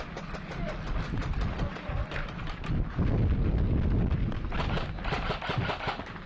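Airsoft guns firing in quick runs of sharp cracks and clicks, heavier in the second half, over a loud rumble of wind and handling on a head-worn camera's microphone as the wearer moves, loudest a little past the middle.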